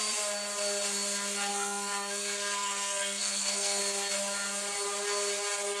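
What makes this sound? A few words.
orbital sander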